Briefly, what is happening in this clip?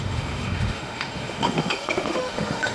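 Metal CVT parts of a Honda Click scooter clinking and knocking together as they are handled and washed.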